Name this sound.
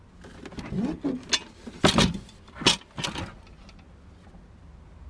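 handling noise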